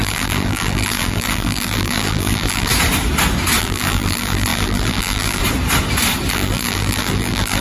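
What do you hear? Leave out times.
An NYC Subway R211A train running through an elevated station at speed without stopping: its wheels clatter rapidly over the rail joints over a steady low rumble.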